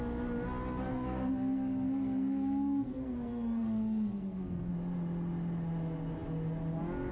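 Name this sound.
car engine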